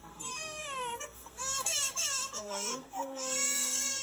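A four-month-old baby crying: a few short wails that bend up and down in pitch, then one long, steady wail near the end.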